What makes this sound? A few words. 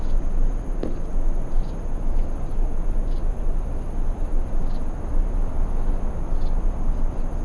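door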